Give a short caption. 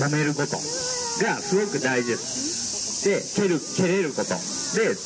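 A chorus of cicadas droning steadily, a high sizzling hiss, under a constant background of overlapping voices.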